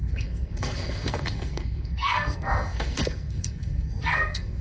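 A dog giving a few short barks, a pair about halfway through and another pair near the end, with small clicks of pens being handled on a desk.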